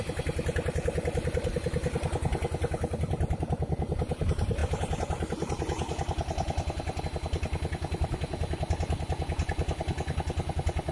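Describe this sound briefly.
Stand-mounted electric diamond core drill running steadily, its water-fed core bit grinding down into a concrete pavement slab.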